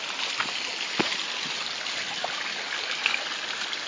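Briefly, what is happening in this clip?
Heavy rain with storm water pouring from a downpipe and running across a flooded lawn.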